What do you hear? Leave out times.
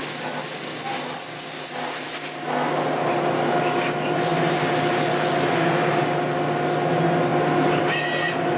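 Citizen A320 Swiss-type CNC lathe running a machining cycle behind its closed door, with coolant spraying in the work zone: a steady machine whine made of several held tones over a low hum.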